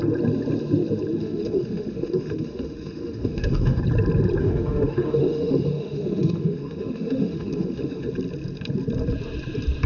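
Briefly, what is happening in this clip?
Underwater water and bubble noise picked up through the camera housing.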